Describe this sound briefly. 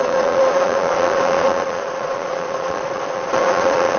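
XM1126 Stryker eight-wheeled armored vehicle's diesel engine running as it drives across rough ground, with a steady whine over the engine noise.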